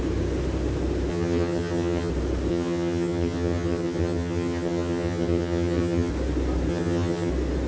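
Steady, loud drone of a passenger ferry's engines and the churning of its propeller wake under way.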